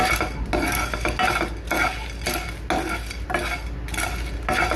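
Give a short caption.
A spatula stirring whole spices in a dry nonstick pan.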